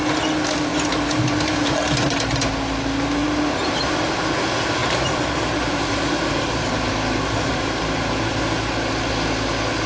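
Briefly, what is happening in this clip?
Caterpillar excavator's diesel engine running steadily, its pitch dipping and recovering as the hydraulics take load, with a dump truck's engine idling under it. Now and then there are sharp knocks as earth and stones drop into the steel truck bed.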